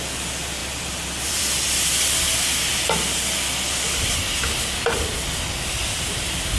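Marinated pork loin sizzling on a hot grill grate as raw pieces are laid on: a steady hiss that swells about a second in. Two short clicks stand out in the middle, and a low rumble joins in the second half.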